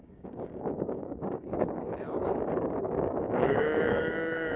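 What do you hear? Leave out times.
Wind buffeting the microphone.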